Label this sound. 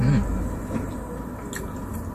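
motor hum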